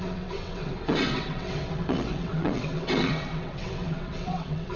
大仁街, Tamsui District - Traditional temple festivals
Traditional temple festivals, Firecrackers
Tamsui District, New Taipei City, Taiwan, 20 June 2015